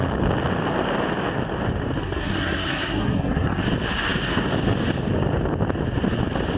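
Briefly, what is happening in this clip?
Strong wind buffeting the microphone on a boat in rough sea, a steady rushing noise with the wash of waves beneath it.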